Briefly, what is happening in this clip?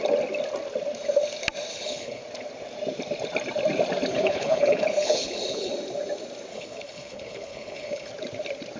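Scuba breathing heard from inside an underwater camera housing.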